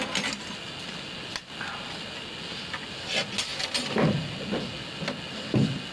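Scattered clicks, taps and a couple of dull thumps from muzzle-loading long guns being handled and loaded at a wooden bench.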